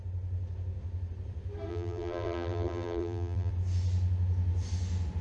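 Approaching diesel locomotive with a steady low engine rumble, sounding one blast of its multi-note air horn from about one and a half to three and a half seconds in. Later there are a few short bursts of hiss.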